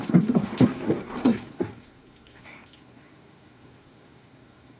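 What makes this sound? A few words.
dog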